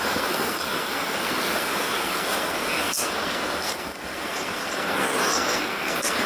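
Outdoor ambience: a steady background hiss with a few faint high bird-like chirps, and one sharp high click about two and a half seconds in.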